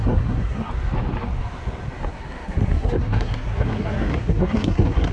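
Wind rushing over the microphone of a mountain bike riding fast downhill on dirt singletrack, over the rumble of the tyres on the trail. Many short rattles and knocks from the bike come through, growing busier and louder about halfway through.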